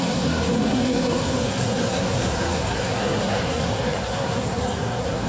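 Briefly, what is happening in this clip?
Street sweeper truck running as it sweeps the road, a steady mechanical din of engine and sweeping gear with a steady hum.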